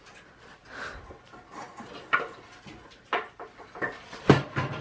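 An old wooden plank being pulled away from a brick and stone wall: wood scraping and creaking, broken by several sharp knocks about a second apart, the loudest near the end.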